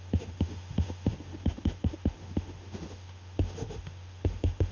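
Stylus tapping and scratching on a tablet screen while a word is handwritten: a string of short, sharp clicks at irregular intervals, over a steady low hum.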